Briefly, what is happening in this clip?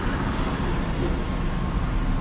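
City street traffic: a steady rumble of cars, with several vehicles swelling up and passing by.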